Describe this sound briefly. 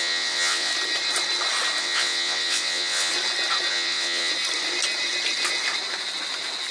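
Steady high-pitched insect chorus at dusk over a soft hiss, with scattered light clicks and taps from people eating by hand off steel plates and cups.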